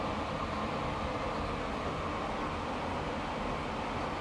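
Steady rumbling background noise of an underground metro station, heard from an elevator standing open onto the station hall.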